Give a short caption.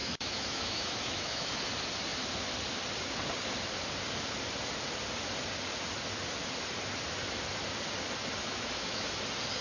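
Steady, even rushing noise with no distinct events.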